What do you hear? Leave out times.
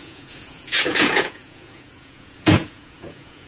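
A puppy chewing and tearing at a cardboard box and paper, making short bursts of crackling and rustling.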